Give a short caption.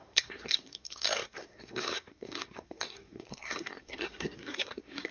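Close-miked chewing of egg noodles in gravy and green beans: a dense run of wet mouth smacks, sharp clicks and crunchy bites.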